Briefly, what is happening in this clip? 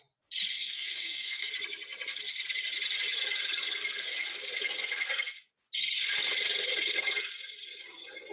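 Bowl gouge cutting the rim of a wooden bowl spinning on a lathe: a steady, high shaving sound in a run of separate passes.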